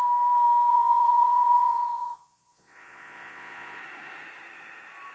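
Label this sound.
whistled breath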